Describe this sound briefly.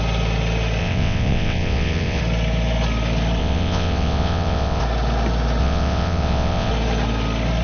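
Compact diesel tractor's engine running steadily at a fixed throttle while its front loader and stump bucket dig into rocky soil.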